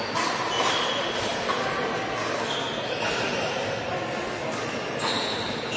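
Pickleball paddles striking the hollow plastic ball on several courts: sharp pops at irregular intervals, some with a brief ringing tone after them. Under them runs a steady murmur of voices in a large, echoing sports hall.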